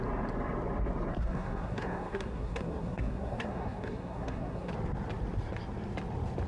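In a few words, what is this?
footsteps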